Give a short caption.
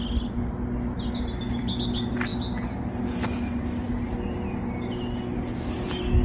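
Songbirds singing in runs of short, quickly repeated high chirps over a steady low hum.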